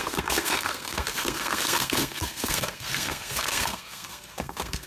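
Yellow padded paper bubble mailer crinkling and crackling in the hands as a boxed item is worked out of it; the crackling thins out and gets quieter about four seconds in.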